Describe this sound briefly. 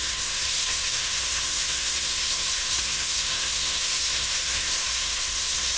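Squirrel pieces sizzling steadily in hot olive oil in an enameled cast-iron Dutch oven as they brown, an even frying hiss while they are turned over with metal tongs.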